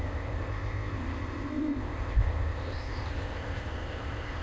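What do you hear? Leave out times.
Inside an E233-7000 series electric commuter train under way: a steady low rumble of wheels on rails and running gear.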